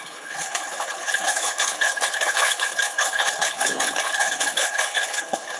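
Choken Bako dog coin bank's small electric motor and plastic gears whirring, with fast steady clicking, as the toy dog dips its head into the bowl and gobbles a coin. It starts suddenly just after the start and stops near the end.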